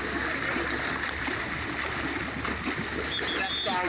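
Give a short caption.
Continuous rushing and splashing water from a swimmer's front-crawl strokes and the sea along the side of a moving support boat, over a steady low hum.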